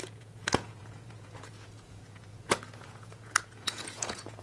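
Sharp plastic clicks of hands working the back-door latch of an autofocus 35mm film SLR to open the camera back: four spaced-out clicks, then a quick run of smaller clicks near the end.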